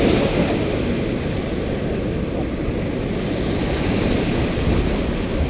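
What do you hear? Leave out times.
Small waves breaking and washing up the sand at the water's edge, with wind buffeting the microphone.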